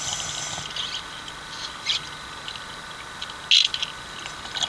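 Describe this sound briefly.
Underwater scuba breathing: stretches of steady hiss alternating with bursts of crackling exhaust bubbles from the diver's regulator.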